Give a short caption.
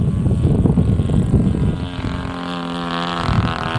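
Small engine of a radio-controlled model airplane buzzing in flight overhead.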